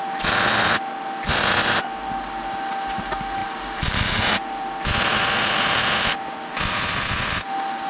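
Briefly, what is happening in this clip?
MIG welder tack-welding steel: a series of short crackling bursts as the corners are tacked.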